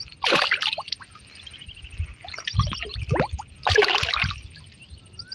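A hooked snakehead (murrel) splashing at the water surface as it is reeled in, in several short bursts of splashing.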